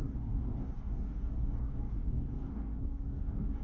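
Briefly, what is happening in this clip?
Car driving at highway speed: a steady low rumble of road and engine noise, with a few brief rushing swishes scattered through it.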